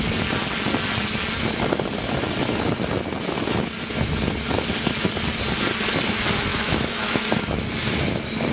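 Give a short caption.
Helicopter running steadily, heard from on board as a dense engine and rotor noise with a constant low hum.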